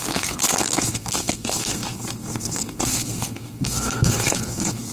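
Plastic wrapper of a Topps Magic football card pack being torn open and crinkled: a run of crackles loudest about a second in, thinning to scattered rustles near the end.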